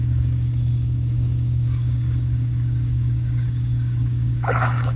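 A steady low hum under a quiet outdoor background, with one brief swishing noise near the end.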